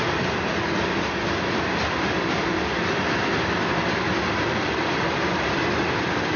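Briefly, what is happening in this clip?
CSX freight train's covered hoppers and boxcars rolling steadily past close by, steel wheels clicking over the rail joints under a continuous rumble and rattle.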